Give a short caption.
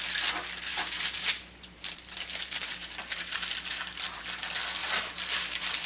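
Paper wrapper of a sterile glove pack crinkling as it is opened and unfolded by hand, on and off.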